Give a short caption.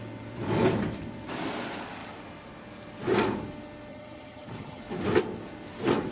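Bench seat of an electric tricycle being adjusted: several separate sliding clunks and knocks, about five in all, as the seat is worked by hand under its front edge.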